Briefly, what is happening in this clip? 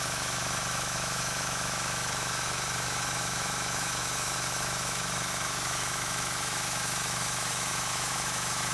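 Rotakt walk-behind rotary tiller's engine running steadily under load as its tines churn the soil.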